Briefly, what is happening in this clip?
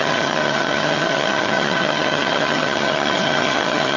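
Helicopter in flight, heard from inside the cabin: a steady drone of engine and rotor with a constant high whine, unchanging throughout.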